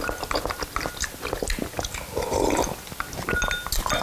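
A person chewing and eating soup with chopsticks from a bowl held to the mouth: many small wet mouth clicks and smacks.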